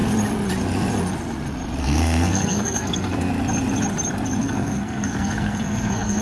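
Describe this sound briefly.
Caterpillar D6R XL crawler bulldozer's diesel engine running under load.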